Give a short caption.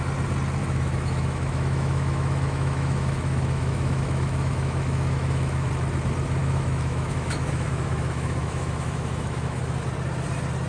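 Wood-Mizer LT15 portable sawmill's engine running steadily, with no cut under way.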